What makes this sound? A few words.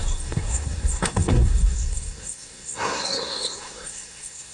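car door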